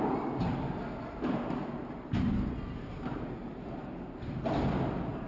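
Padel ball knocking off rackets, the court and the glass walls: a string of sharp knocks about a second apart, each echoing in a large covered hall, the loudest about two and a half seconds in.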